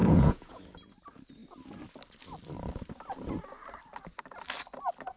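Free-range chickens clucking softly as they feed, with scattered taps and rustles. A loud low thump comes right at the start.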